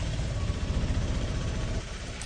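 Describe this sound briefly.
Auto-rickshaw engine running with a steady low beat, heard from inside the open passenger cabin.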